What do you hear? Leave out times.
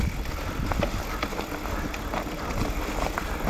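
Mountain bike rolling down a rocky dirt trail: tyres crunching over stones and dry leaves, with frequent short clicks and rattles from the bike, over a steady low rumble.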